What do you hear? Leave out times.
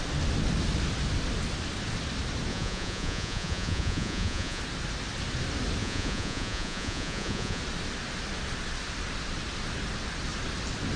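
Steady heavy rain hissing.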